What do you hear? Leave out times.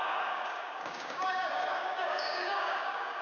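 Futsal being played in an echoing sports hall: players' shouts ring out, with the thuds of the ball being kicked and bouncing on the court and short high squeaks scattered through.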